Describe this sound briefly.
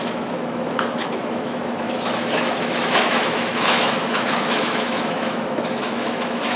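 A wall clock being handled: irregular rustling, rubbing and light knocks from hands moving it.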